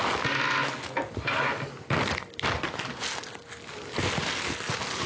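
Plastic packaging crinkling and rustling as a part is unwrapped from its red mesh protective sleeve, with a few light knocks on the table.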